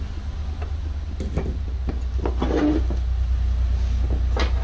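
Light knocks and rubbing of wood and metal as wooden handle scales are pressed onto a knife's pinned tang and a steel C-clamp is fitted over them, the loudest knock just under three seconds in and another click near the end. A steady low hum runs underneath.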